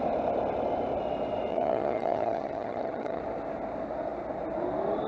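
A vehicle's engine running steadily, then rising in pitch as it revs near the end.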